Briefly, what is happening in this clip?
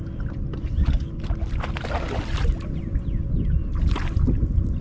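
Wind rumbling on the microphone and water lapping at a bass boat's hull, under a faint steady hum.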